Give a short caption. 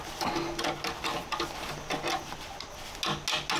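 Irregular sharp clicks and knocks, coming in quick clusters with gaps between them.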